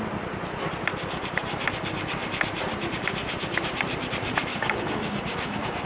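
A small brush scrubbing a part of an old service fuse connection block with rapid back-and-forth strokes. The scrubbing stops about five and a half seconds in. Scattered light clicks run through it.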